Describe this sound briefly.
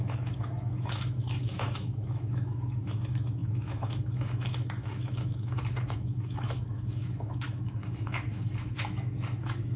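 Close-miked chewing of a mouthful of rice and fish curry, with many short wet mouth clicks and smacks, and fingers mixing rice and curry on the plate, over a steady low hum.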